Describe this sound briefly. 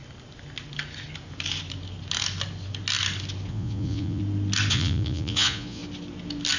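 Adhesive tape runner and cardstock pieces being handled on a cutting mat: a scattered series of sharp clicks and short paper scrapes.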